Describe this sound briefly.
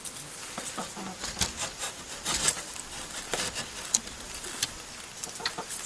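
Hens clucking softly, with scattered light taps and rustles.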